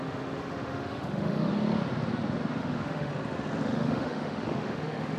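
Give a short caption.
Busy street traffic: small motor scooter and motorcycle engines idling and running together in a steady rumble that swells louder a few times.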